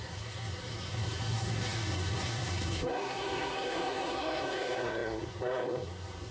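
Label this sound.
freight train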